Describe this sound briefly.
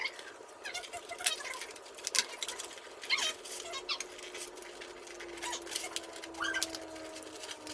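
Stiff cardboard 3D puzzle pieces being handled and slotted together: scattered small clicks and taps, with short squeaks and rubbing as the pieces are pushed into place.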